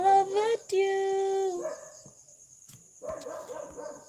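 Woman singing the last line of a pop ballad cover over a backing track. The accompaniment stops about half a second in, and she holds a final steady note that ends about one and a half seconds in. A brief, quieter sound follows about three seconds in.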